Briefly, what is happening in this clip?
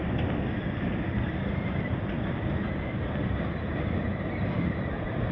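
Kiddie-ride toy jeeps running along their guide track: a steady, unbroken running noise with a faint high whine.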